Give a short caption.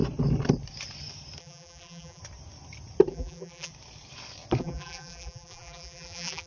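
Handling of a plastic dishwashing-liquid bottle while a sticker label is pressed onto it.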